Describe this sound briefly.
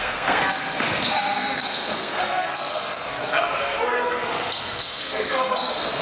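Live basketball game in a hall: the ball bouncing on the hardwood floor, sneakers making many short high squeaks, and players calling out, all echoing in the gym.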